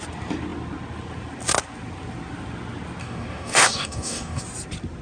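Handling noise from a phone being moved and rubbed against hand or clothing: a few short scraping rustles, the loudest a little under four seconds in, followed by several smaller ones.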